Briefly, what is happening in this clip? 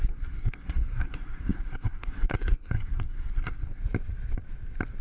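Mountain bike rolling fast over a rough gravel trail, picked up by a handlebar-mounted camera: a heavy rumble from the tyres and frame with frequent sharp knocks and rattles over bumps.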